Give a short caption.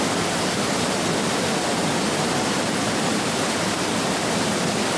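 Chamang Waterfall's falling water rushing loudly and steadily, an unbroken wash of noise with no let-up.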